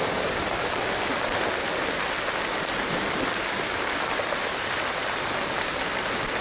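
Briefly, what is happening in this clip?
Steady heavy rain falling.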